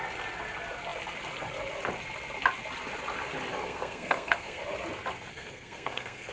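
Steady watery hiss from a pot of paksiw with vinegar just added, broken by a few short, sharp clicks.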